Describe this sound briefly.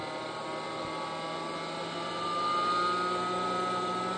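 Presto PopLite hot-air popcorn popper's fan motor whirring as a variac raises its supply voltage toward 120 volts.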